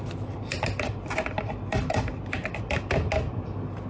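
A quick, irregular run of clicks and light knocks as sliced mushrooms are tipped from a plastic bowl into a clay mortar, knocking against its sides and the wooden pestle.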